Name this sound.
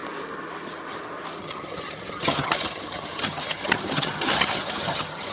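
dog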